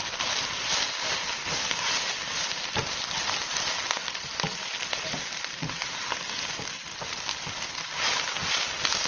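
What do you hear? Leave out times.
Napa cabbage stir-frying over high heat in a nonstick wok: a steady high sizzle full of small crackles, with a spatula tossing the pieces.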